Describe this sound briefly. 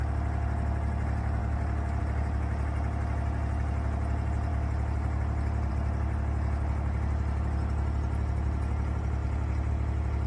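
Diesel engine of a wooden abra water taxi running steadily under way: a constant low drone with a thin steady whine above it.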